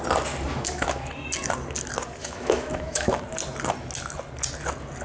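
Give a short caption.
Chewing and smacking of someone eating chicken biryani by hand, with many sharp, wet mouth clicks.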